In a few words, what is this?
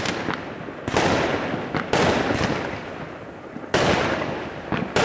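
fireworks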